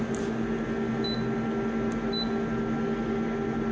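Steady electrical hum of an office multifunction copier standing ready, with two faint, short, high beeps about a second apart and a light handling click near the start.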